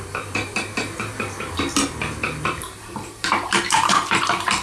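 Chopsticks beating raw eggs and dashi in a glass measuring jug: quick clicks of the chopsticks against the glass with wet sloshing, picking up pace and getting louder about three and a half seconds in.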